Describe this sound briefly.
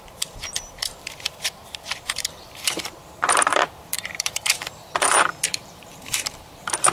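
7.62x45 rifle cartridges being pressed one by one into a Vz.52's 10-round box magazine: a run of sharp metallic clicks.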